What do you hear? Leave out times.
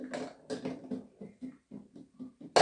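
Small plastic bottles and their clear plastic packaging being handled: a run of irregular light clicks, taps and crinkles.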